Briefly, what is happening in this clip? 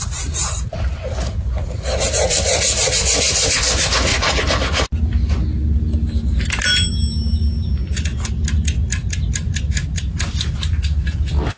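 Stiff plastic scrub brush scrubbing a wet leather handbag in soapy water: rapid scratchy brushing strokes with short pauses.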